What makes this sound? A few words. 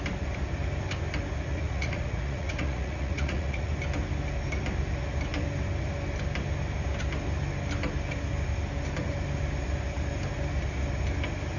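air-driven pump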